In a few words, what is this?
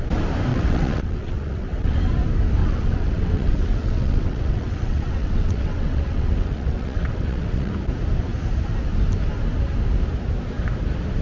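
outdoor ambience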